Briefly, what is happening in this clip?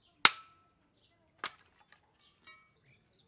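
Sharp knocks of wood on wood, about eight of them spread out.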